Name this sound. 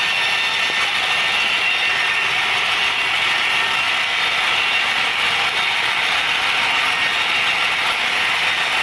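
band saw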